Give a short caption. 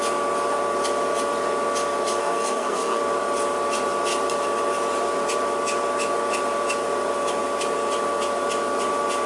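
Freshly sharpened White #1 carbon-steel yanagiba slicing slowly through a hanging paper towel: a faint, fine crackling scratch as the edge parts the paper fibres, over a steady electrical hum.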